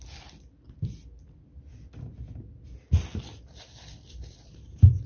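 Paper sandwich wrapper rustling and crinkling as a sandwich is held and eaten, with a few short dull thumps, the loudest two close together near the end.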